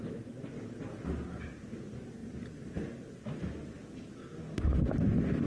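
Low room noise in a large meeting chamber. About a second before the end comes a sharp click, then loud thumps and rustling as a handheld microphone is picked up and handled.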